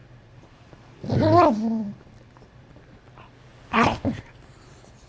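A dog growling over a chew treat it is guarding: one wavering growl about a second long, then a short sharp snarl about four seconds in, as a hand reaches toward the treat, with a smaller one just after.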